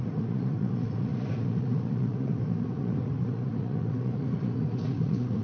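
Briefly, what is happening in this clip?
Steady low hum of a running machine or appliance, even throughout.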